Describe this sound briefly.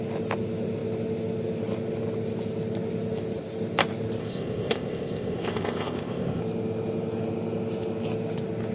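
Wooden rolling pin rolling and scraping over dough on a floured silicone mat, with a few sharp clicks, over a steady hum.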